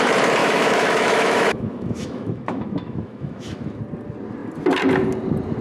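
Pneumatic air tool running in one loud burst of about two seconds, a hiss with a steady whine, cutting off suddenly. Then fainter knocks and scraping as a wooden board is pushed into a wood stove.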